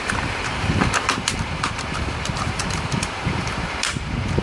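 Plastic bottom case of an MSI GP62MVR laptop snapping onto the chassis as it is pressed shut along its edge: an irregular series of sharp clicks, a few louder snaps among them. Low rumbling handling noise runs underneath.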